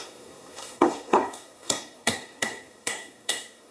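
Metal teaspoon tapping the hard burnt-sugar crust of a crème brûlée. A few uneven, heavier knocks come first, then from about two seconds in an even run of sharp taps, about two and a half a second.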